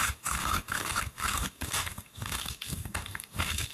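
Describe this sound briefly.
Slime being handled close up: sticky squishing, crackling and popping as it is pressed, poked and stretched.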